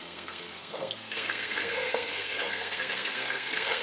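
Chunks of beef frying in hot oil in a pot, a steady sizzle that gets suddenly louder about a second in. The beef is being fried first to render out its fat.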